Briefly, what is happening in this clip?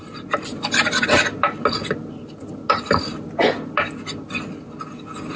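Wooden spoon scraping and knocking against a small stainless steel bowl, stirring a thick cornstarch-and-water slurry in short, intermittent strokes with pauses between.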